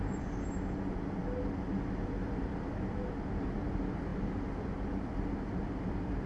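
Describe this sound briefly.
Steady city street traffic noise at a tram junction.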